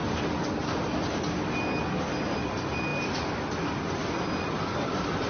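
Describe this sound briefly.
Automatic bag-on-roll making machine for dog poop and garbage bags running steadily: a continuous mechanical clatter and hiss with light irregular clicks.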